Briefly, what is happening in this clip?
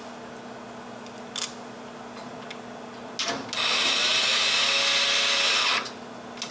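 Cordless drill-driver with a Torx T30 bit driving flat-head screws through sidewall brackets into a steel enclosure frame.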